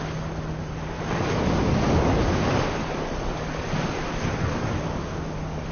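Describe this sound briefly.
Small surf breaking and washing up a sandy beach.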